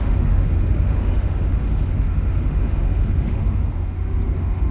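Straight truck's diesel engine idling steadily, heard from inside the cab as an even low drone.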